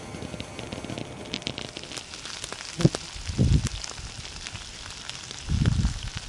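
Sausages sizzling in a cast-iron frying pan on a grate over a campfire, with the wood fire crackling from about one and a half seconds in. A few dull low thumps break in, the loudest near the end.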